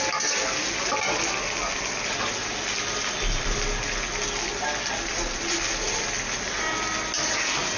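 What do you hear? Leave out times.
Spiced meat and onions sizzling in hot oil in a wok, while a spatula stirs and scrapes against the pan in repeated sharp clicks.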